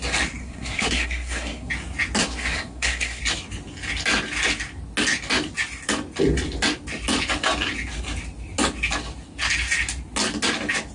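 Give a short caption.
Frequent faint, irregular clicks of chopsticks tapping small ceramic dishes and dried beans being picked up and dropped into them.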